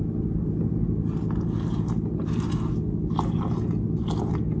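Milk being poured from a plastic gallon jug into a bowl of instant oatmeal, faint and uneven, over a steady low hum.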